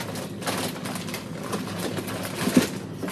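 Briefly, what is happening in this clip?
Irregular clicks, knocks and rustles of food packages and containers being shifted around inside a small, full fridge freezer to make room.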